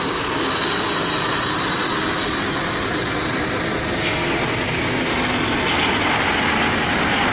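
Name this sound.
jet airliner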